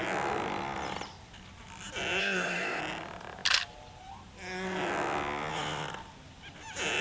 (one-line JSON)
{"title": "Groß Neuendorf, Oder", "date": "2011-09-27 13:30:00", "description": "sound of a long swing", "latitude": "52.70", "longitude": "14.41", "altitude": "10", "timezone": "Europe/Berlin"}